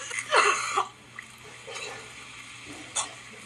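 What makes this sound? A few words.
gagging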